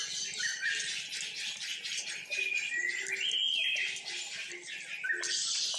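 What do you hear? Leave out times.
Birds chirping.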